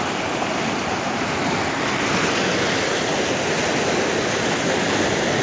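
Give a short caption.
Muddy floodwater rushing and churning down a seasonal hill-torrent stream bed in spate: a steady, loud, unbroken rush of water.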